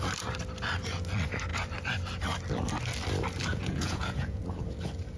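French bulldog puppies play-fighting and mouthing each other, with short vocal sounds among many quick clicks and scuffles. The sound fades out near the end.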